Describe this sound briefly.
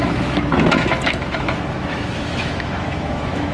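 Kubota mini excavator's diesel engine running steadily under digging load, its hum swelling and easing as the arm and bucket work. Scattered short knocks and scrapes of the steel bucket in soil and stones.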